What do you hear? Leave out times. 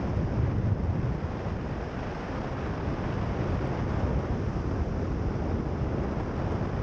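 Loud rushing wind buffeting a pilot-mounted action camera's microphone during a fast speedflying descent.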